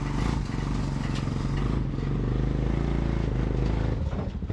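Four-wheeler (ATV) engine running under load as it tows a dirt late model race car up ramps onto a trailer, its pitch rising and falling a little, with a brief dip near the end.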